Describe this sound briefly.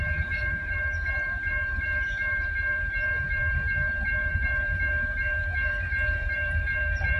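A 3000/3100 class diesel railcar approaching and slowing into a station.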